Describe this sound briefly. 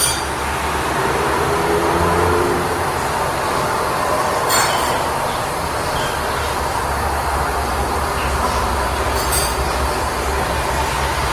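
A steady low rumble of background noise.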